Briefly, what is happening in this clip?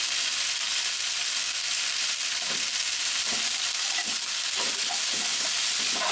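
Meat, sliced onion and kakinoki mushrooms sizzling steadily in a frying pan while a wooden spatula stirs and tosses them, with a few short scrapes and knocks against the pan.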